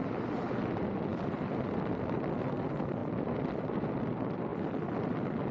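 Steady wind rushing over the microphone of a camera carried by a riding snowboarder, mixed with the hiss of the snowboard sliding over packed groomed snow.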